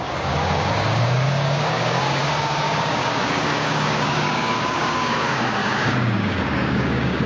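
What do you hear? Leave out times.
Tracked Msta-S self-propelled howitzer's V-84 diesel engine running hard, its pitch rising and falling.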